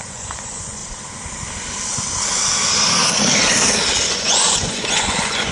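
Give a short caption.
1/8-scale brushless electric RC truggy driving on grass.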